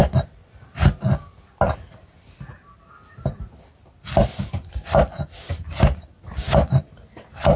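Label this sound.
knife chopping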